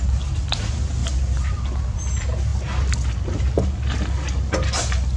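Young macaques picking through gravel for food: scattered small clicks and scrapes of pebbles under their hands, with a couple of brief high chirps.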